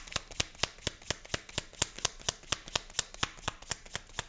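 Tarot deck being shuffled by hand, the cards clicking against each other in a quick, even patter of about eight clicks a second.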